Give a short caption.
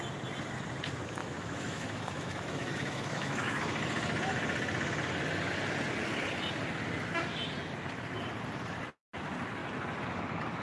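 Street traffic: vehicles running past on the road.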